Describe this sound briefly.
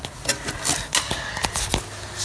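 Scattered light clicks and knocks.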